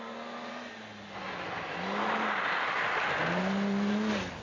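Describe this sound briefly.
A historic rally car's engine revving hard, its pitch rising and falling with gear changes and throttle. It grows louder as the car slides through the snowy corner.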